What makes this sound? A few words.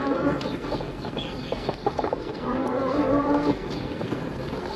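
e-bike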